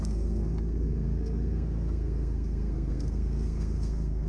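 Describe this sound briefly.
Polaris RZR side-by-side's engine pulling steadily at low revs, heard from inside the cab, its pitch drifting up and down with the throttle.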